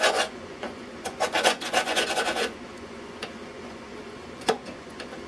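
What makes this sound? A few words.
rust scraping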